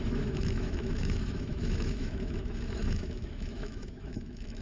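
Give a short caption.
Rumble of a moving vehicle with wind buffeting the camera's microphone.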